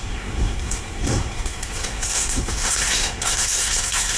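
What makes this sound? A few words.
plastic wrapper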